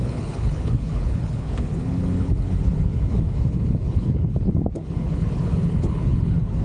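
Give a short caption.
Jeep Wrangler JK driving off-road, with its engine running steadily under a heavy rumble of tyre and road noise.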